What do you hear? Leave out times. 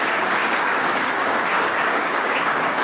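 Seated audience applauding.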